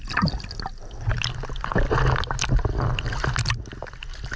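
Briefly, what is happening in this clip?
Muffled underwater noise on a diver's camera: a steady low rumble of moving water with scattered clicks and knocks.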